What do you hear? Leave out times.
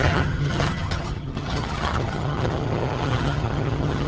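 Wind rushing over an action camera's microphone as a skier descends at speed, with skis hissing and scraping over groomed snow.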